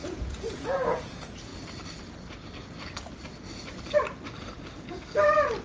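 A few short, high-pitched calls, each rising then falling, from a small animal or a young child; the loudest comes near the end.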